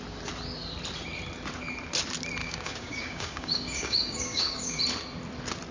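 Footsteps crunching on loose gravel, about two steps a second, with a bird singing: a run of short repeated notes, then four higher notes in quick succession about two-thirds of the way through.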